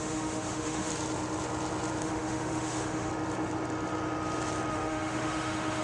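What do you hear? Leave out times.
Powered parachute's engine and propeller droning in flight, its pitch slowly sagging and recovering a few times.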